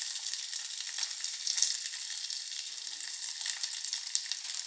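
Ghee tempering (tadka) sizzling in a small steel pot: mustard seeds, curry leaves, green chilli and chopped ginger frying with a steady hiss and scattered crackles, and a single click just after the start.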